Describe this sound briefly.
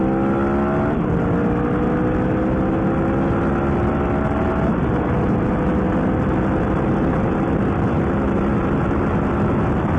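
Cruiser motorcycle engine under full-throttle acceleration, heard from the rider's seat.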